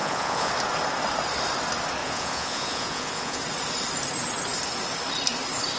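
Windscreen wiper motor and linkage running on the second speed, the wipers sweeping back and forth with a steady whir, the freshly reassembled mechanism working.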